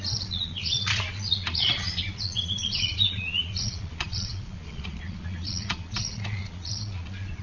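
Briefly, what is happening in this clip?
Birds chirping.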